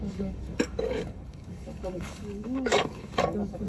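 Glass food storage container with a plastic clip-lock lid being handled, giving three sharp clinks and knocks: one about a second in and two louder ones close together near the end.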